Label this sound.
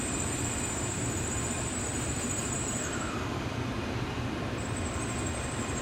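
train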